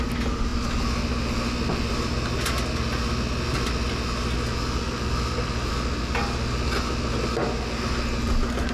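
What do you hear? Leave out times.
A steady machine hum with scattered short metallic clinks and knocks, as of hand tools handling metal parts.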